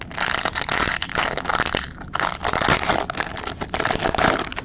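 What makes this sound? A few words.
foil wrapper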